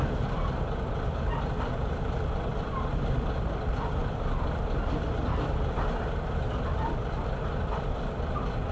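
Inside the cabin of a Kashima Rinkai Railway 6000 series diesel railcar under way: its vertical-cylinder diesel engine and the wheels on the rails make a steady, deep running rumble.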